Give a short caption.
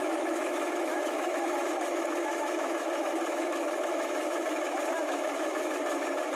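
Sonalika tractor's diesel engine running steadily under load, driving a thresher that is threshing dried chickpea plants: a continuous, even mechanical drone of engine and threshing drum together.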